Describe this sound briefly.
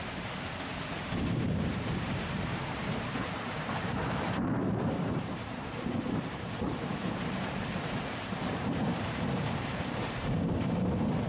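Steady heavy rain falling during a thunderstorm, with rolling thunder.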